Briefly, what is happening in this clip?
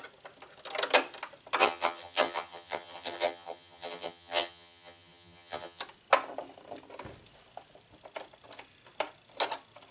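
Clicking and light rattling of a Brother LX3817 sewing machine's needle and bobbin-area parts being handled by hand, in irregular runs of quick clicks with short pauses between.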